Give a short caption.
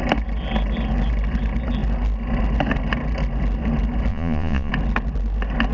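Wind buffeting the microphone of a handlebar-mounted camera on a moving bicycle: a steady, heavy low rumble mixed with road noise. Frequent sharp clicks and rattles run through it as the bike goes over the bumpy road surface.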